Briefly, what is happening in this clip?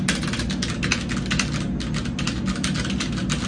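Fast, continuous typing on a Das Keyboard 4 Professional mechanical keyboard with Cherry MX Brown switches.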